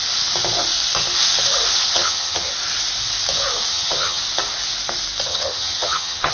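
Ground spice masala and crushed garlic frying in oil in a nonstick kadai, a steady sizzle, with a spatula scraping and tapping the pan about once or twice a second; the sharpest tap comes a little past six seconds. The masala is being sautéed until its raw smell cooks off.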